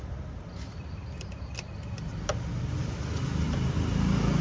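A vehicle engine running steadily as a low rumble, growing louder toward the end, with a few light clicks about two seconds in.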